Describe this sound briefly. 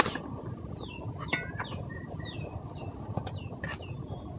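Small birds chirping.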